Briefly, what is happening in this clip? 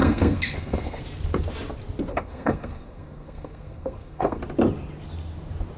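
Roof demolition by hand: old wooden roof framing cracking and breaking, with debris clattering, in two long stretches of dense irregular cracks and scattered single knocks between them.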